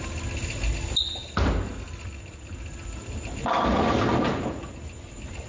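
A bowling ball lands on the lane with a sharp thud. About two seconds later it crashes into AMFlite II pins set by a Qubica AMF Edge string pinspotter, giving a clattering crash of under a second: a strike.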